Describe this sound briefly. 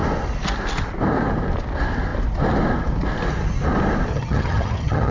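A mountain bike being ridden on a trail.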